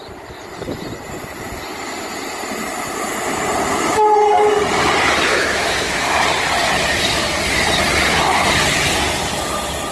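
Class 90 electric locomotive 90002 and driving van trailer 82139 passing through the station at speed. About four seconds in the train sounds a brief two-tone horn, a high note then a low note. The noise of the passing train builds, stays strong for several seconds and eases off near the end.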